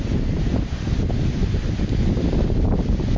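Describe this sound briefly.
Strong gusty wind buffeting the microphone in a monsoon storm.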